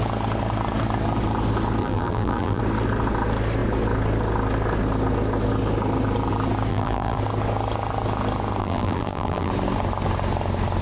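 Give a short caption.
Cessna 172's piston engine and propeller running at low power while the plane taxis on a grass strip, heard from inside the cockpit as a loud steady drone.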